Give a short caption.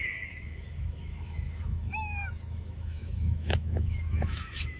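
Short high animal calls, a few quick chirps and two longer falling calls, over a steady low background.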